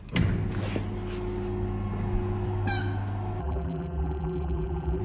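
Hydraulic platform lift's pump motor switching on with a sharp start about a second after its button is pressed, then running with a steady hum as it drives the platform. A short high squeak partway through.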